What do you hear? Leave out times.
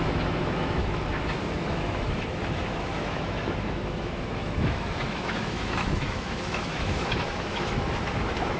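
McCormick X7.624's 6.7-litre six-cylinder diesel tractor engine running steadily.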